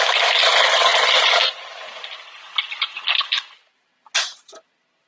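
Food processor running noisily with a rattling grind as it works a thick date-and-tahini mixture, cutting off suddenly a little under one and a half seconds in. Then a few light plastic clicks and one sharp knock as the feed-tube pusher and lid are handled.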